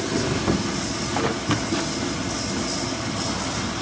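Steady low machine hum at a linear vibration welder, with two short knocks about a second apart as a large plastic part is handled in its fixture.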